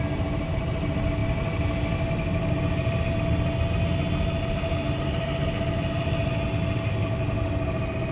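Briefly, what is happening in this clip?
Distant electric RC aircraft motor and propeller droning steadily at high throttle, a faint held tone that drifts slightly in pitch.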